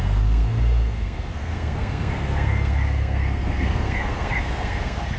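Wind buffeting the microphone with a steady low rumble, strongest in the first second. In the middle a run of short high chirps repeats about three times a second.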